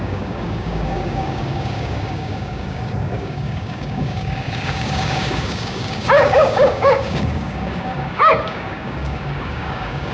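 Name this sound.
car, dog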